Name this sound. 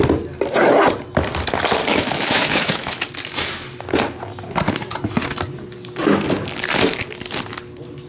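shrink wrap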